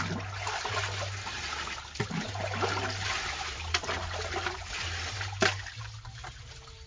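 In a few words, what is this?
chick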